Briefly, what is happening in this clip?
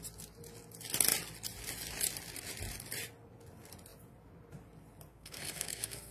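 Small plastic jewelry bags and cards being handled, crinkling and rustling in irregular bursts.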